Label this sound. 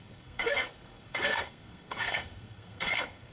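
file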